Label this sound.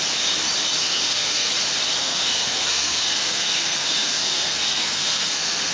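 forest ambience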